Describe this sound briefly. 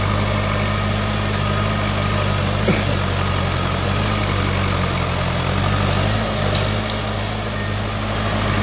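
Massey Ferguson 3065 tractor's diesel engine running steadily at low revs, growing louder as the tractor comes closer.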